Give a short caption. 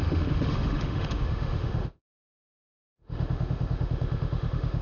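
Motorcycle engine running steadily under way, heard from the rider's camera with road and wind noise; the bike is a Honda CBR500R with a parallel-twin engine.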